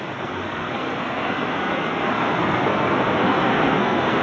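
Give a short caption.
Ocean surf breaking on the beach.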